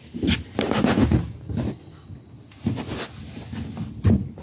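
Soft rustling and scattered light clicks and knocks, with one louder thump about four seconds in.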